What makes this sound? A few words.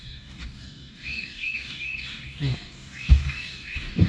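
bird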